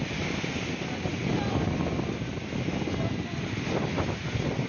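Heavy rain and strong gusting wind in a storm, with wind buffeting the microphone.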